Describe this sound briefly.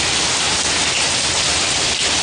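Heavy rain pouring steadily on brick walls, paved ground and trees.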